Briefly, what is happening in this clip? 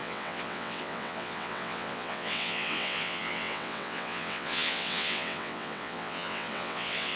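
A steady rush of flowing water, like a stream.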